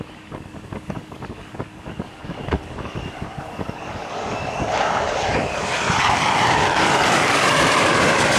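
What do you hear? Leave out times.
F-35C's single jet engine (Pratt & Whitney F135 turbofan) as the jet comes in to an arrested landing on a carrier deck.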